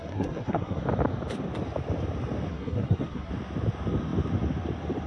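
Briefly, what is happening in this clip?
Two CBH Group diesel locomotives hauling a grain train past, a steady low rumble of engines and rolling wagons mixed with wind buffeting on the microphone. A few faint ticks sound over it.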